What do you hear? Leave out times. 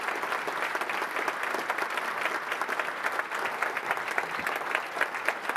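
Large audience applauding.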